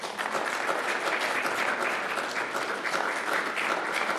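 Audience applauding, starting suddenly and going on at a steady level.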